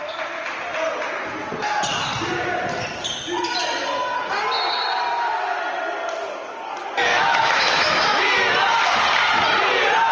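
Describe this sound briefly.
Basketball being dribbled and bouncing on a court, with players' and spectators' voices and shouts around it, echoing in a gym for most of the clip. The sound changes abruptly a couple of times where clips are cut together.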